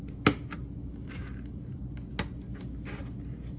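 Plastic Snap Circuits pieces being pressed together by hand: one sharp snap about half a second in, then a fainter click about two seconds later, over a low steady room hum.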